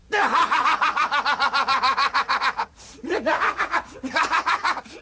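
Jim 'The Anvil' Neidhart's signature high cackling laugh: one long run of rapid 'ha-ha-ha' pulses, then a few shorter bursts of cackling.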